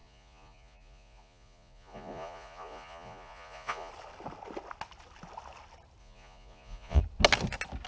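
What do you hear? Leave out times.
A hooked bass being fought and landed at the side of a fishing boat: water splashing.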